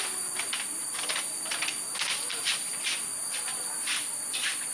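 Steady high-pitched buzzing chorus of insects in the surrounding tropical forest, with irregular sharp clicks and knocks scattered through it, the loudest a cluster about two seconds in.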